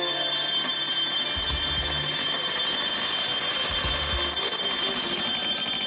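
Electric hand mixer running at high speed, its twin beaters whipping egg whites and powdered sugar into stiff meringue, with a steady high motor whine. A low hum-like note comes back about every two seconds.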